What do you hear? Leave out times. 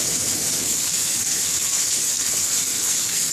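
Thunderstorm: steady heavy rain hissing throughout.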